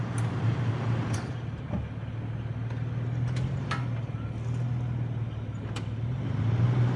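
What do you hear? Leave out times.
A vehicle engine running steadily at idle, a constant low hum. A few sharp clicks and knocks come through it.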